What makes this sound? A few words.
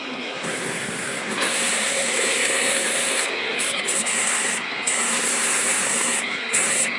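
spray can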